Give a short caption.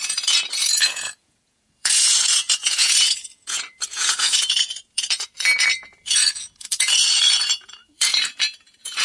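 Rubble breaking up: dense, bright crackling and clattering of small hard fragments, coming in clusters of rapid impacts with short pauses between them.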